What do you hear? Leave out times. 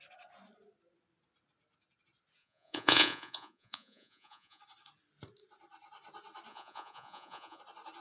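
Colored pencil shading on paper: runs of quick back-and-forth scratchy strokes.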